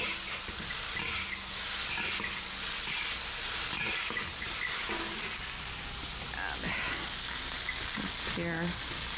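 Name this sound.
wok stir-fry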